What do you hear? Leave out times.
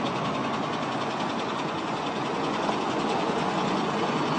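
An LM-99 tram rolling past, a steady rush of steel wheels on the rails and running gear.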